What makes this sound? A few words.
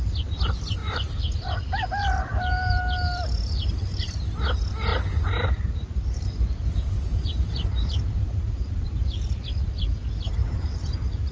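rooster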